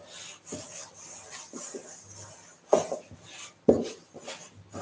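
A wooden spoon stirring and scraping stiff pasta dough of flour and egg around a stainless steel mixing bowl, in irregular strokes, with a few sharper knocks of the spoon against the bowl.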